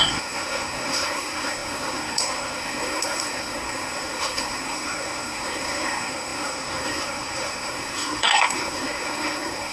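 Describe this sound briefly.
Insects buzzing in a steady drone.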